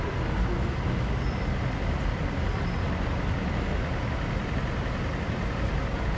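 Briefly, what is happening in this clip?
Steady city street traffic noise: a continuous low rumble of passing vehicles, with no single event standing out.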